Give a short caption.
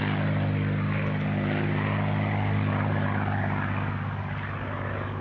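P-51D Mustang's Rolls-Royce Merlin V-12 engine and propeller running at high power in aerobatic flight.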